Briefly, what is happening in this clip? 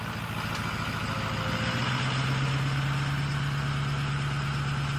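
Pickup truck engine idling, with scattered clicks and clanks from the trailer hitch.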